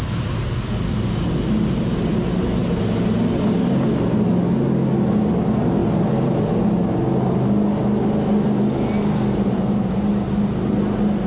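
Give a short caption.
A jet boat's twin V8 engines running steadily under way, loud and even.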